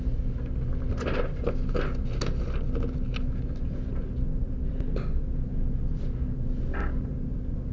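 Sheets of paper being handled and turned over, with scattered short crinkles and taps over a steady low hum.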